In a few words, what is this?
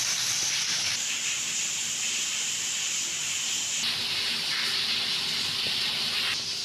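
rain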